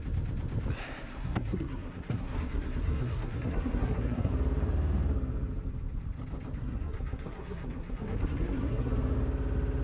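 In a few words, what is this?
boat engine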